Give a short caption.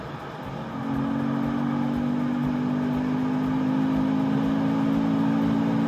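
Honda CRF250L dual-sport motorcycle's single-cylinder four-stroke engine running at a steady pace along a dirt trail.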